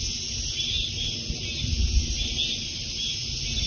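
Summer forest ambience: a steady high-pitched insect chorus, with soft chirps now and then and an uneven low rumble underneath.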